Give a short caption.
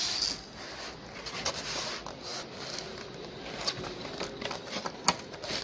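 Clear plastic wrapping crinkling and rustling as it is handled.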